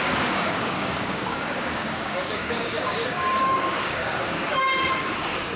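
City buses running in a depot yard, with two short horn toots about two and a half and four and a half seconds in, the second the louder, over background voices.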